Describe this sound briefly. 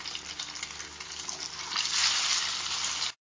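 Egg-coated chicken kababs deep-frying in hot oil in a karahi, a steady sizzle with crackles.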